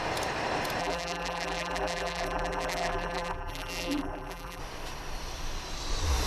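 Steady running noise from a semi-truck's diesel engine at idle, dropping to a quieter background a little past halfway. A loud wavering, pitched sound starts at the very end.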